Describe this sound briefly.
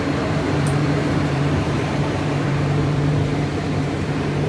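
Steady hum inside a rubber-tyred medium-capacity metro car standing at the platform, with two held low tones over an even rush of air: the car's air-conditioning and onboard equipment running while it waits for the doors to close.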